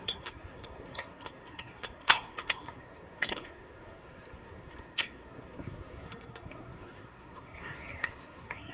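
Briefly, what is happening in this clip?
Scattered sharp metallic clicks and clinks as worn front brake pads and their wear-sensor clip are worked out of the caliper by hand.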